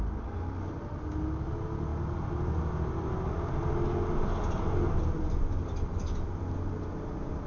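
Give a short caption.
Dennis Trident double-decker bus heard from inside its passenger deck while driving: the diesel engine and drivetrain run with a low rumble and a pitch that rises and falls as the bus pulls away and changes gear, along with interior rattles.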